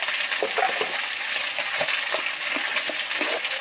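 Tomatoes deep-frying in hot oil: a steady sizzling hiss with scattered small pops and crackles.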